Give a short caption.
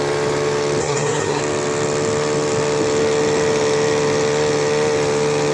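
Small Matsumoto two-stroke outboard motor running at a steady speed with the boat under way.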